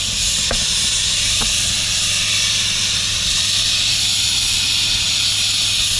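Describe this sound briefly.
Steady hiss of compressed air over the low, even drone of the media-blasting air compressor.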